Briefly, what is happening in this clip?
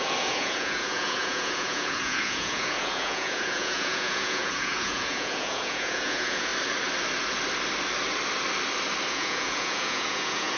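Handheld hair dryer blowing steadily as hair is blow-dried.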